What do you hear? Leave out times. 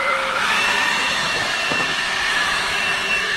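Handheld leaf blower running steadily.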